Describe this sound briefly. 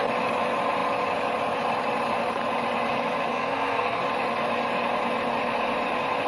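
Gear-cutting machine running steadily, cutting teeth into a metal pump-shaft gear blank.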